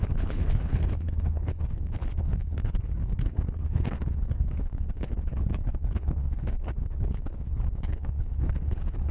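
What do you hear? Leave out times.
Classic Triumph TR sports car's engine running on the road.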